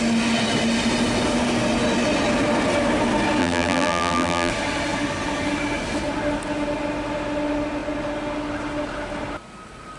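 A heritage passenger train rolling past with its wheels clacking over the rails. The trailing GL-class diesel locomotive GL109 goes by and away with a steady engine hum. The sound breaks off sharply near the end.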